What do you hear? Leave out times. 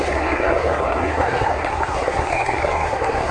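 New Holland 3630 tractor's three-cylinder diesel engine running steadily under heavy load while pulling a plough deep through the soil.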